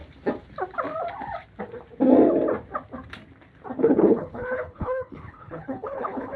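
Domestic chickens clucking in short, overlapping calls, with louder calls about two and four seconds in.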